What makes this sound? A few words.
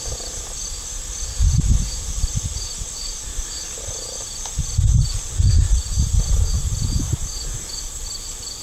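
insects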